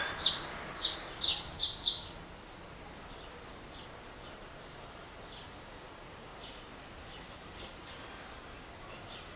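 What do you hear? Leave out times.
A small songbird calling.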